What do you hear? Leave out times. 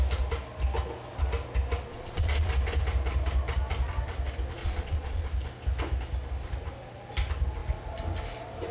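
Computer keyboard and mouse clicking in irregular runs of quick taps, with a low thudding under the clicks.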